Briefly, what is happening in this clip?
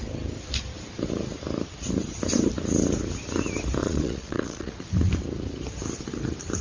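Tabby-and-white domestic cat purring faintly, the low rumble swelling and easing in a slow rhythm.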